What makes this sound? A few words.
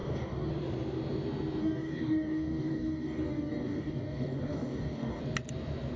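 drone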